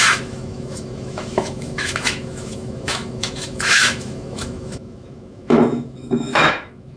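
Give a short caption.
Dough being worked by hand on a wooden table, with a plastic scraper and hands giving a few short scraping and rubbing noises.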